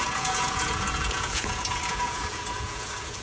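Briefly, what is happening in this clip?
Rain falling steadily.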